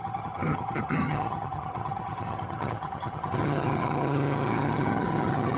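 Royal Enfield Himalayan's single-cylinder engine running at low speed, heard from the rider's seat. About three and a half seconds in it gets louder and a steady rush of wind joins it as the bike gets under way.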